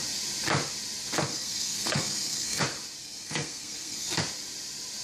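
Kitchen knife chopping an onion on a wooden cutting board: about seven chops, roughly one every two-thirds of a second, each a sharp knock of the blade hitting the board, over a steady hiss.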